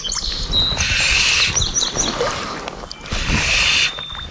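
Small birds chirping a few short times, faint, over a low steady outdoor rumble.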